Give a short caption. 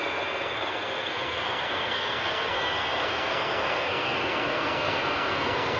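Air New Zealand Boeing 777-300ER's twin GE90-115B turbofans on landing approach, the jet noise growing steadily louder as the airliner comes in over the runway. A whining engine tone wavers in pitch through it.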